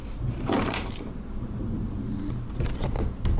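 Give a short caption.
Pentax 67 camera body handled and turned over on a wooden tabletop.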